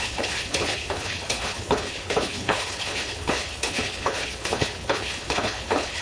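Wooden spatula stirring chana dal and dried red chillies as they dry-roast in a stainless steel pan, a light regular scrape-and-tap about two and a half times a second.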